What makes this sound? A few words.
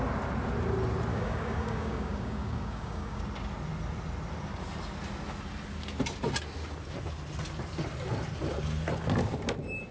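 vehicle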